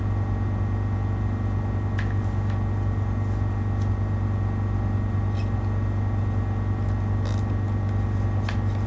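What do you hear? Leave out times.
A steady low hum runs throughout, with a few faint clicks and rustles as elastic bungee cords are handled.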